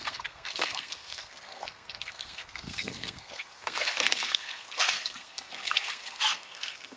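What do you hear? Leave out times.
Puppies splashing, sloshing and lapping at the water in a shallow plastic clamshell paddling pool, in irregular bursts, with a short puppy whimper now and then.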